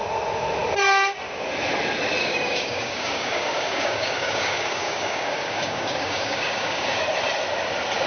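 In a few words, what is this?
freight train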